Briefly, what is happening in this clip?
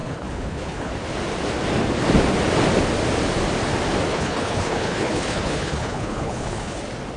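Ocean waves breaking close to shore.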